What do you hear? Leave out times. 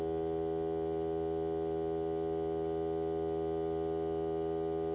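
Hart 20-volt cordless 2-gallon air compressor running continuously while it slowly fills a car tire. It makes a steady hum that holds one pitch throughout.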